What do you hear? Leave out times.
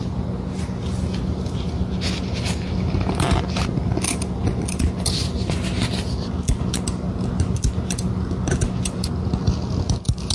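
Scissors and a blade cutting through the rubber sole and foam edge of a Birkenstock sandal.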